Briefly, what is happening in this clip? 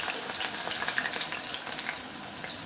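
Batter-coated pumpkin flowers deep-frying in hot oil in an iron kadai.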